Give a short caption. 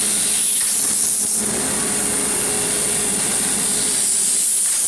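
Steel wire straightening and cutting machine running steadily: a loud, continuous mechanical whir with a high hiss and a constant hum.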